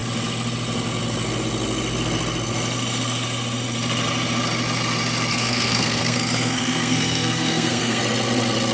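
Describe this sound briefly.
A Jet mini wood lathe is switched on and its motor hums steadily. A hand-held turning tool cuts into the spinning glued-up wooden rolling pin blank with a rough, uneven scraping.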